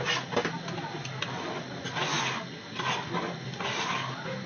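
A few light knocks of a spoon on an aluminium cooking pot in the first half-second, then soft scraping and rubbing as the pot of soup is worked by hand, over a steady low hum.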